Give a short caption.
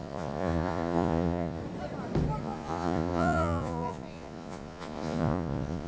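Bowling alley din.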